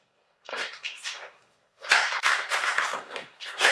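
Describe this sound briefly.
Empty plastic water bottle crinkled and squeezed in a hand.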